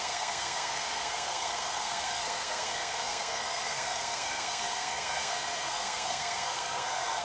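Handheld hair dryer running steadily, a constant rush of air, switched off just before the end.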